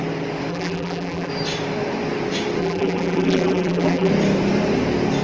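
A steady low mechanical hum with several faint clicks of computer keys being typed.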